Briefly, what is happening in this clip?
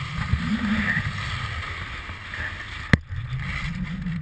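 Muffled rumble of wind and movement against a pole-mounted action camera on a snowy slope, swelling and fading, with a few sharp knocks of the camera housing.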